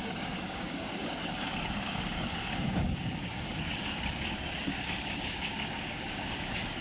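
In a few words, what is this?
truck engine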